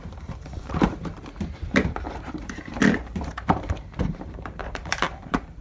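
A cardboard Beyblade toy box being handled and turned over on a wooden table while fingers pick at its flaps: irregular light taps, scrapes and rustles of card.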